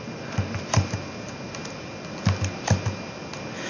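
Computer keyboard keystrokes: a few separate taps about a second in, then a quick cluster of four more a little later.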